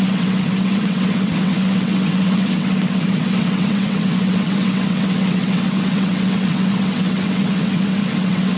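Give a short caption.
Small aircraft's piston engine and propeller droning steadily, heard from inside the cockpit as it flies low over water. It is a loud, even hum that holds the same pitch throughout.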